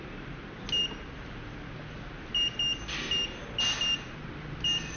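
Tanaka PF-7E weighing-scale indicator's keypad beeper giving a short high beep with each button press: about seven beeps, unevenly spaced, as password digits are keyed in.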